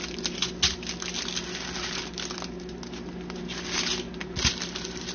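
Plastic bags of diamond-painting drills crinkling and rustling as they are handled, in irregular crackles with a couple of sharper snaps about a second in and near the end.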